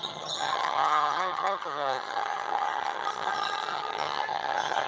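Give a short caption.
Basketball bouncing on a hardwood gym floor during play, with voices from spectators and players, echoing in the large gym.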